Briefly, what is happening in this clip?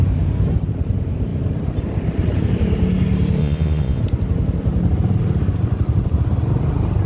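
Motor scooter engine running at a steady pace while riding along a street, with a low, steady rumble of wind on the microphone.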